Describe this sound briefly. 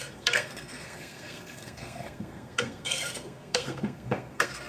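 Steel spoon stirring thick mutton gravy in a pressure cooker pot, scraping and sloshing, with several sharp clinks of the spoon against the metal pot.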